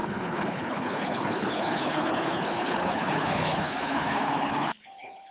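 Police SUV driving past on a street, a steady rush of engine and road noise that cuts off suddenly about five seconds in.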